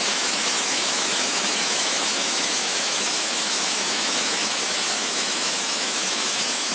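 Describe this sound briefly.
A 4000 W laser cutter cutting 10 mm stainless steel plate: the gas jet at the cutting nozzle hissing, loud and steady, with no change in pitch or level.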